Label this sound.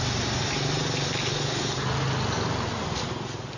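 vehicle engine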